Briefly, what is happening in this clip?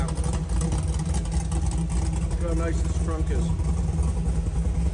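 Rebuilt 350 cubic-inch V8 of a 1967 Chevrolet Camaro, fitted with headers, idling steadily.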